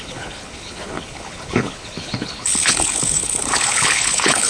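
An inflatable dinghy being rowed off from the bank: the oars dip and pull through the water with a few separate knocks and splashes, the loudest near the end.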